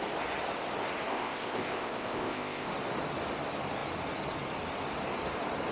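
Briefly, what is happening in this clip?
Pressure washer jet hissing steadily as it sprays an alloy car wheel and tyre, rinsing off the degreaser that was left to soak.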